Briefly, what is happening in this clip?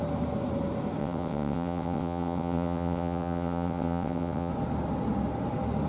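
Heavy dump trucks' engines running at low speed, an old Toyota dump truck among them.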